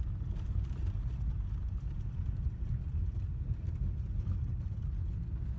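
Steady low rumble inside a car's cabin as it drives along a dirt track: engine and tyres on the unpaved surface.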